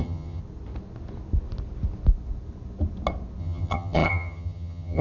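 Metal parts knocking and clinking as the head assembly of a Corken Z-model sliding-vane pump is pushed into place over the shaft onto the pump casing. Scattered short knocks, one clink ringing briefly about three and a half seconds in, and a loud pair of knocks near the end.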